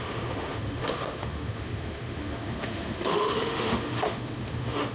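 Clear plastic packaging rustling and crinkling as it is handled, in a few short spells, the longest about three seconds in, with a sharp tap just after.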